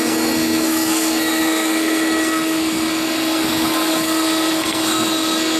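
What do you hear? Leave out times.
Clarke 576A Carpetmaster carpet extractor's vacuum motor running at full speed with a steady, even whine over a rushing of air.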